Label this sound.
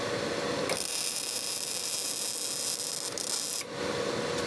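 welder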